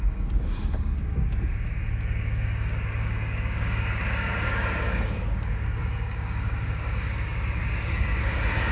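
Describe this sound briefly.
Car engine idling, heard from inside the cabin, with passing traffic swelling and fading now and then.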